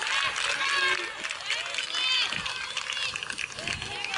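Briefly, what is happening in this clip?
Several women's high-pitched shouts and cheers overlapping, celebrating a goal, with scattered sharp clicks.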